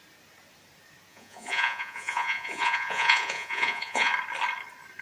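Raw peanuts rattling and clicking against a dry metal frying pan as they are dry-roasted and moved about, with a light metallic ring from the pan. The rattling starts about a second in and dies away just before the end.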